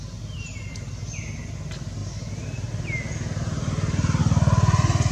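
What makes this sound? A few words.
vehicle engine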